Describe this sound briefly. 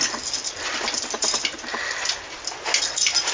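A small dog tussling with a plush toy bear on carpet: irregular scuffles and soft clicks, with dog sounds among them.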